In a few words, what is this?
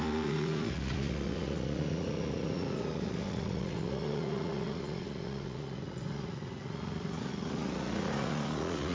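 buggy engine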